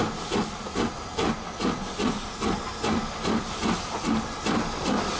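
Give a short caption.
Steam locomotive chuffing.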